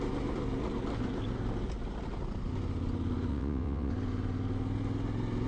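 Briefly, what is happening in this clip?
Adventure motorcycle engine running at low trail speed on a dirt track.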